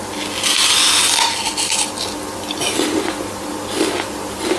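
A crisp red apple bitten into with a loud crunch about a second in, followed by smaller crunches as the mouthful is chewed.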